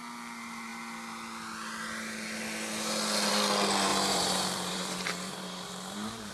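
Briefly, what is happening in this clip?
Escapade RC airplane's motor and propeller during a fast low pass.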